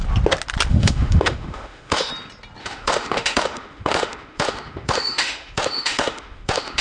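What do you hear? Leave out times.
A handgun fired in rapid strings, often as quick pairs, about two dozen shots with short pauses between groups.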